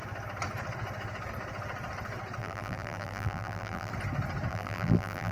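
Captain 250 mini tractor's diesel engine running steadily while it pulls an inter-row blade hoe through groundnut rows, with a few short louder bumps near the end.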